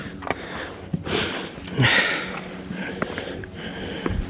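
A climber breathing hard, two loud breaths about one and two seconds in, with small clicks and scuffs between them: the effort of a steep, slippery scramble up rock.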